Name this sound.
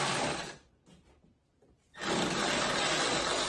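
power ratchet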